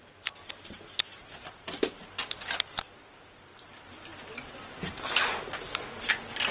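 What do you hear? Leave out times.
Two puppies scuffling and play-fighting: bunches of quick clicks and taps.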